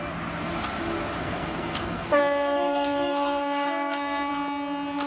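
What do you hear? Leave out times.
A passing train.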